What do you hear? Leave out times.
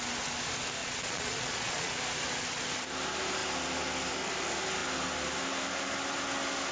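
Steady rushing of fire hose streams spraying a burning building.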